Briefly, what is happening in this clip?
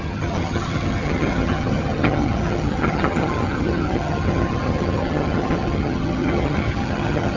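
JCB backhoe loader's diesel engine running steadily under load while the hydraulic arm dumps and digs soil, with a few faint clanks.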